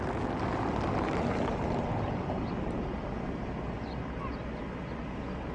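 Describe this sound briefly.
Engine of a mobile boat hoist (travel lift) running steadily, with wind noise on the microphone.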